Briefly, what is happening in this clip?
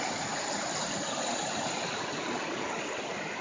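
Water rushing over a rocky cascade: a steady full rush of white water.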